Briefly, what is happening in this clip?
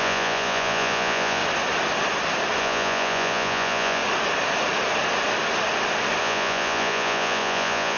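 Heavy rain pouring down steadily, a dense, even hiss with no let-up and no thunder.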